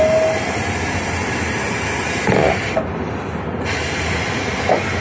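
A latex balloon being blown up by mouth: a steady rush of breath into the balloon, broken by a short pause and quick intakes of breath about halfway through and near the end.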